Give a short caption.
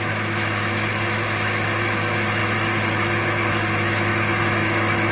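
New Holland TS6.125 tractor's diesel engine running steadily under load while pulling a ridging and ammonia-applicator toolbar through soil. It grows steadily louder as the tractor approaches.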